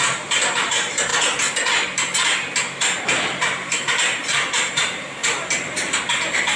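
Rapid, irregular mechanical clicking and clattering, several clicks a second, over a faint low steady hum.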